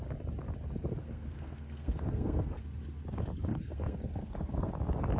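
A BMW X5 SUV's engine running as it is driven in an attempt to get out of deep sand where it is stuck. Strong wind buffets the microphone, surging and rumbling over it.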